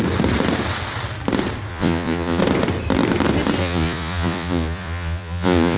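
Fireworks display going off: many sharp bangs and crackles in quick succession.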